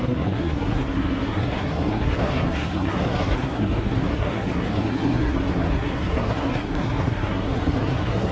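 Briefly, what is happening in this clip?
KTM Duke 125 single-cylinder engine running at cruising speed on the road, its note edging slowly higher, under heavy wind buffeting on the microphone.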